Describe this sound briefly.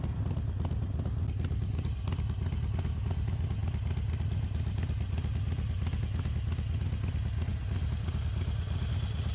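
Harley-Davidson Sportster Forty-Eight's air-cooled 1200 cc Evolution V-twin held at high revs for a burnout, the pitch climbing and stepping up a few times.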